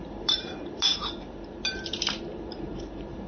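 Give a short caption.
Metal spoon and fork clinking and tapping against a ceramic dinner plate during a meal: scattered small clicks with a few louder knocks.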